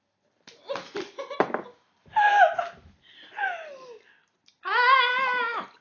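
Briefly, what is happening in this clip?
Young women laughing and crying out in short bursts as a hot chilli burns.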